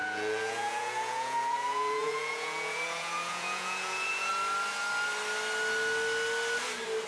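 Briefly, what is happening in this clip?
Supercharged Pontiac Solstice four-cylinder engine running on a chassis dyno, its revs stepping up and down through the gears.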